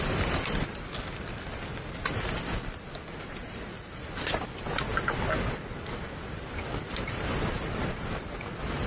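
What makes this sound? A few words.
cricket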